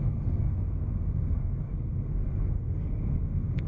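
Steady low rumble of road and engine noise inside a moving car's cabin, with a brief light click near the end.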